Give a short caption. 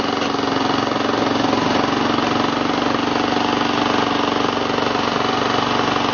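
A 7¼-inch gauge miniature train in motion, heard from the carriage: a steady, fast rattle and clatter of wheels and carriage on the track, with an engine-like drone under it.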